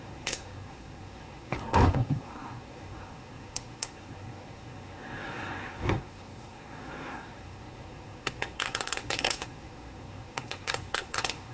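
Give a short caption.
Flush sprue cutters snipping small plastic model parts.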